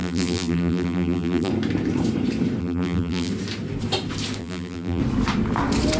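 Steady low rumble with scattered clicks and knocks from handling and movement. Near the end a cat's meow begins, slowed down into a low, drawn-out call that rises slightly and then falls.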